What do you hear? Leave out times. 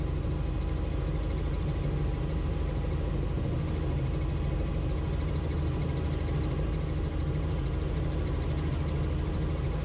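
Helicopter engine and rotor noise heard from inside the cabin in flight: a loud, steady drone that holds even throughout.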